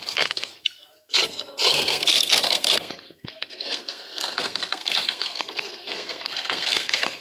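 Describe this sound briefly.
Thick, snow-like freezer frost being scraped and broken away from the freezer walls by hand.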